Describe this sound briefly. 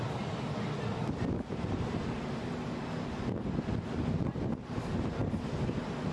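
Wind buffeting an outdoor microphone, a loud, uneven low rumble that fluctuates without a break, over a steady background rumble.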